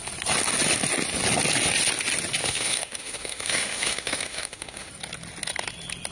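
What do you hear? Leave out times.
Dry palm fibre and soft rotting palm wood being scraped and pulled apart by gloved hands and a stick.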